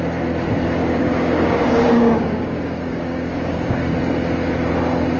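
Motorcycle engine running steadily while riding, with road and wind noise; a brief louder swell about one and a half seconds in.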